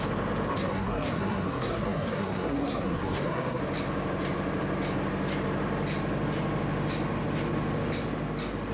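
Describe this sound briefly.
A motor-driven sugarcane crushing mill (trapiche) running steadily under load as cane is fed through its geared iron rollers: a loud, constant mechanical drone with a fast, regular clicking from the gearing.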